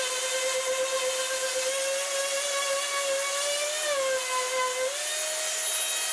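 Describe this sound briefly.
Random orbital sander running on a wooden board edge with 220-grit paper, rounding over the corner.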